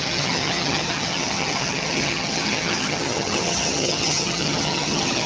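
River rapids rushing and splashing over boulders, a steady rush of water.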